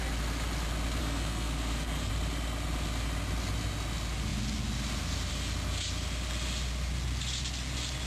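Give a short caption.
A heavy vehicle engine running with a steady low rumble.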